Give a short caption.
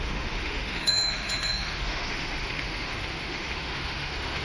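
Steady rain falling on a flooded street while a cycle rickshaw moves through the water.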